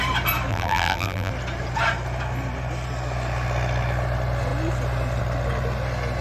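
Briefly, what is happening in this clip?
Massey Ferguson tractor engine running steadily under a low drone.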